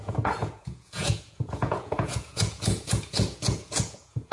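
Kitchen knife chopping a raw carrot into small pieces on a wooden cutting board: a run of crisp, even cuts that speeds up to about four or five a second, then stops shortly before the end.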